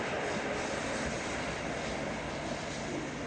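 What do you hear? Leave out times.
A train passing over the level crossing.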